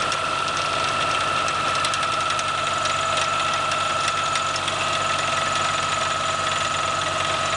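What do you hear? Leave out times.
Vibratory plow pulling irrigation pipe through the soil: its engine runs steadily under load with a constant rumble and a steady high whine.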